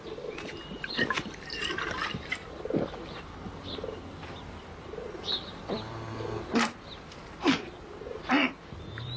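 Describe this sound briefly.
Birds chirping in the background, with scattered sharp knocks and clinks.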